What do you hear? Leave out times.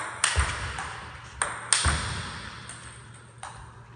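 Table tennis forehand smashing drill: the ball clicks sharply off the paddle and the table in quick succession.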